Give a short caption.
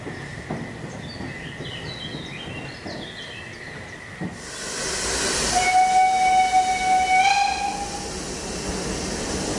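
Narrow-gauge steam locomotive 99 4511.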